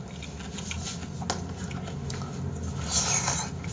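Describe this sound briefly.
A person chewing and eating braised chicken and rice close to the microphone, with sharp clicks of chopsticks and spoon against bowls.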